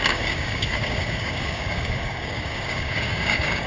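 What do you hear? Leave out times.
Steady rushing of wind on the microphone and water streaming and splashing along the hull of a 470 sailing dinghy driving through chop, with a few sharper splashes of spray.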